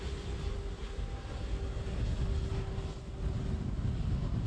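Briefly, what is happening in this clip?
Boeing 777-300ER's GE90 turbofans on approach and flyover: a steady, loud jet rumble with a whining engine tone that slowly falls in pitch as the airliner passes.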